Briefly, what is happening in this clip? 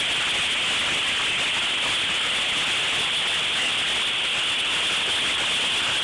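Hail coming down hard.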